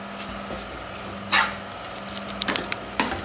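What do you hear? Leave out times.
Wooden spatula stirring and scraping pieces of squid roast around a frying pan, with a few sharp scrapes and knocks against the pan, over a steady low hum.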